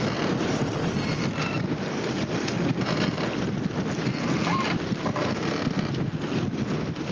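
Steady wind buffeting the microphone over choppy river water, with the rush of waves.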